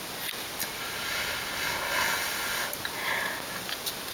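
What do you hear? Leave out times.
A few sharp clicks over faint room noise.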